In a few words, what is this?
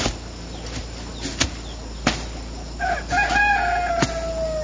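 rooster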